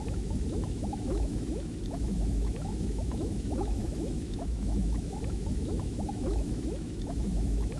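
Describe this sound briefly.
Steady bubbling and gurgling of water, a dense stream of small pops over a deep continuous rumble.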